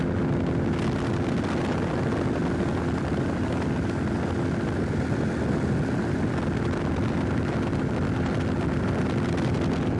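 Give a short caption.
Weight-shift trike ultralight in flight: its engine and propeller drone steadily with a constant pitch, under heavy wind rush on the microphone in the open cockpit.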